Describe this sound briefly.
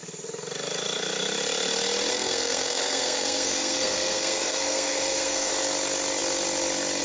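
Small OHV engine running under throttle-by-wire control, its speed set from a hand-turned knob through an electric throttle actuator.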